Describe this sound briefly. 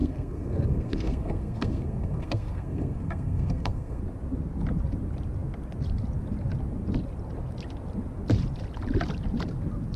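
Wind rumbling on the microphone over water sloshing at the sea's edge, with scattered small clicks and taps throughout.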